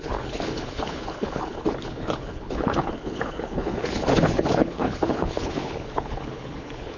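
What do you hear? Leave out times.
Evo OMW rigid fat bike being ridden over rock and dry leaves: big fat tires rolling, with many small knocks and rattles from the bike and wind noise on the microphone.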